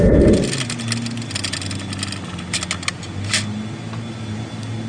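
A brief low thump or rumble at the start, then scattered light clicks and rattles from a wire grill rack as a rack of elk is lifted off it and flipped over by hand.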